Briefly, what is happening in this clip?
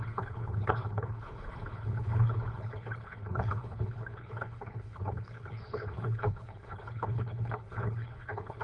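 A kayak being paddled on a river.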